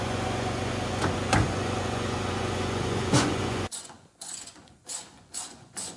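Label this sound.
ratchet wrench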